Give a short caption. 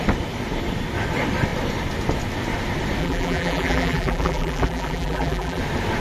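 Passenger train running steadily along the track: a continuous rumble of wheels on rails with scattered clicks over the rail joints, heard from the open coach doorway.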